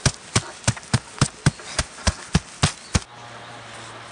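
Quick, evenly spaced chops of a blade into a small tree trunk, about three or four strokes a second, a dozen in all, stopping about three seconds in. A low steady hum follows.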